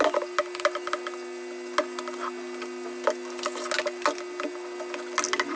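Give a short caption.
Screwdriver unscrewing the screws of a hair dryer's plastic housing, with the plastic body being handled.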